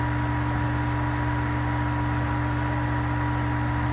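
Steady electrical hum with a faint even hiss, unchanging throughout.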